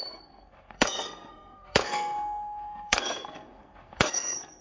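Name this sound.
pistol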